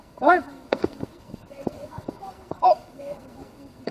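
Players shouting on a baseball field: a loud call about half a second in and another near three seconds. A sharp crack comes just before one second, followed by a few softer knocks.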